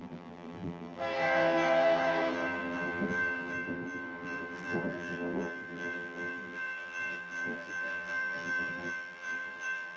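Norfolk Southern GE ES40DC locomotive's horn sounding a loud chord for the grade crossing about a second in, its notes held on and sounding again at the very end, with the crossing signal bell ringing in a steady rhythm as the gates lower.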